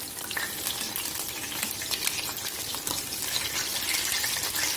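Batter-coated chicken lollipops shallow-frying in hot oil in an iron kadai, a steady crackling sizzle.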